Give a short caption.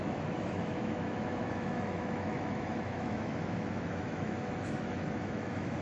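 A steady mechanical hum under an even rushing noise, unchanging throughout.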